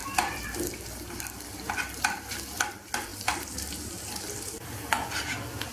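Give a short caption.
Sliced onions frying in oil in a nonstick saucepan, sizzling steadily as they brown, while a spoon stirs them with repeated sharp scrapes and clicks against the pan.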